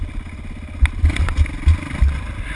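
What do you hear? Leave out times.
Dirt bike engine running as the bike picks its way over rocks, with frequent sharp knocks and thumps as it jolts over them.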